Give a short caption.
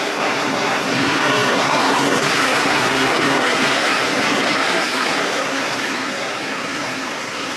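Several OO-gauge model trains running past on the layout, among them a Wills kit-built Crab 2-6-0 on a goods train and a Hornby Dublo circus train on three-rail track: electric motors humming steadily and wheels running over the rails.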